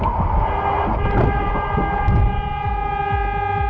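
A car horn blown in one long, steady blast of about four seconds, starting just under a second in, over the low rumble of driving on a wet road.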